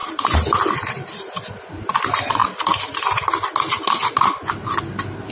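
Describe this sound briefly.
Wooden spatula stirring and scraping in a small saucepan, with clinks from a glass measuring cup, as salt is dissolved into the liquid.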